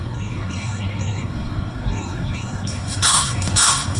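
A few short bird chirps over a low hum. Then, about two-thirds of the way in, an air-powered LockNLube grease gun starts pumping, with sharp strokes about twice a second.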